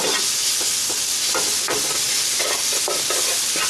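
Diced vegetables sautéing in oil in a nonstick skillet, a steady sizzle, while a wooden spoon stirs them with short scrapes against the pan every fraction of a second.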